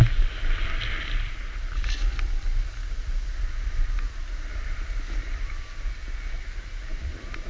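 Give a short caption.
Wind buffeting an action camera's microphone during a run down a ski slope, a steady low rumble.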